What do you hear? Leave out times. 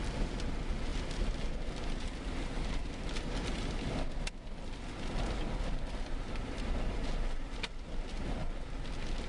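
Heavy rain and strong storm wind, the wind buffeting the microphone as a steady low rumble, with a few sharp hits scattered through the noise.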